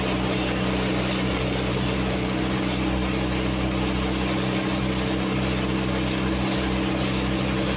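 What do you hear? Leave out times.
A vehicle's engine running steadily at cruising speed, with tyre and road noise, heard from inside the cab while driving.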